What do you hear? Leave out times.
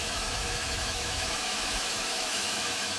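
Steam locomotive standing with steam venting: a loud, steady hiss with a few faint held tones in it and a low rumble underneath.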